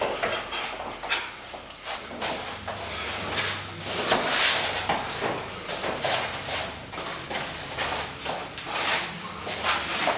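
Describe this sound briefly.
Two fighters grappling in a clinch and takedown drill: irregular scuffs of feet on a mat and knocks of bodies, over a low steady hum.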